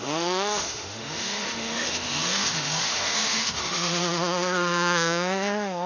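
Rally car engine pulling hard through the gears: its pitch climbs and drops back several times in quick succession, then holds a long high note before falling away near the end, over a steady hiss.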